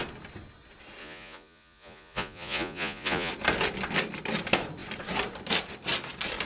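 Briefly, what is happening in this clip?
Pizza cutter wheel rolled through a baked pizza's crisp crust against a metal pizza pan.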